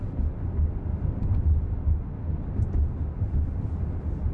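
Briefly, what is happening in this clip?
Steady road and tyre rumble inside the cabin of a moving electric Jaguar I-Pace, deep and low with no engine note.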